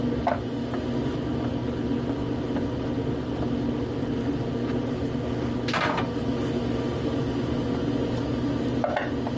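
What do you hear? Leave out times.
Scattered light plastic clicks and knocks as Brussels sprouts are tipped into a plastic food processor bowl and the blade shaft is fitted into it, over a steady hum.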